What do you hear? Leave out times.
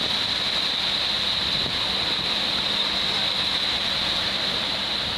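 Small waves breaking and washing up the beach, a steady hiss of surf with no distinct single crashes.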